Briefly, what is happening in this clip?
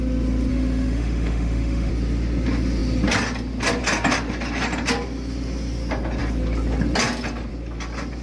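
Hitachi Zaxis 110 excavator's diesel engine running steadily, heard from the cab, with repeated clusters of sharp clanks and knocks as the bucket digs and scrapes mud.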